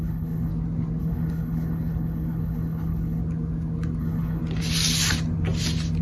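Steady low hum with faint ticks of clay being handled. About four and a half seconds in come three short scraping rustles as a paper plate is slid across a canvas cloth; the first is the loudest.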